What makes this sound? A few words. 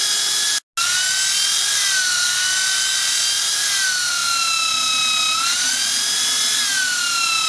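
electric drill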